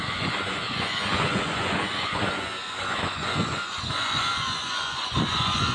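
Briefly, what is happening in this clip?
Handheld angle grinder with an abrasive disc grinding excess weld metal off a steel railway switch tongue rail: a steady, high whine that wavers as the disc is pressed into the rail.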